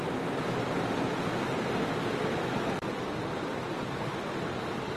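Steady rush of a mountain stream and small waterfall flowing over rocks, with a momentary dip about three seconds in.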